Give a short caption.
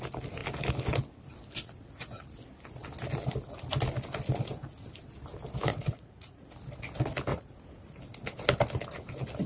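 Wire whisk beating flour and milk into a vegetable crepe batter in a glass bowl.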